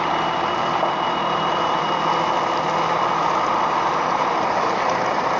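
Bus engine running steadily, with a faint steady high whine over an even noise.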